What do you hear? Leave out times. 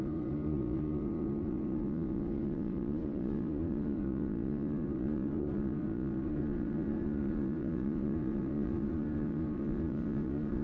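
Yamaha WaveRunner engine, fitted with a Riva power intake kit, running under way at a steady throttle; its note holds an almost constant pitch.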